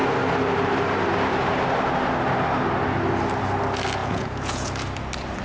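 Steady low hum of a motor vehicle's engine, slowly fading away, with a few faint scuffs about three and a half seconds in.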